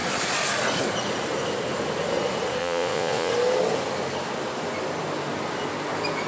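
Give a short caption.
Porsche car engines accelerating as the cars pull away from a standstill.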